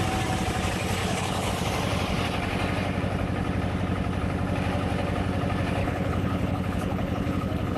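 A saw mill's engine running steadily with a fast, even pulse. A higher hiss fades out about two to three seconds in.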